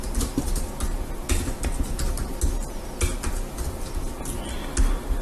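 Typing on a computer keyboard: a run of irregular keystroke clicks.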